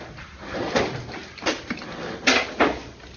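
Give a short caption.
Handling noise from cutting and working a carpet-lined car trim panel with a utility knife and hands: scraping and rustling broken by a few sharp knocks.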